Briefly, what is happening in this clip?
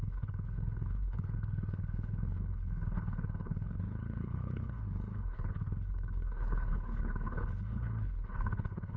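Trials motorcycle engine running and revving up and down on a rocky climb, heard close up from a camera on the bike, with scattered knocks from the ride over rock.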